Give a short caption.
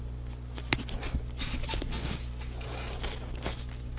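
Steady low electrical hum.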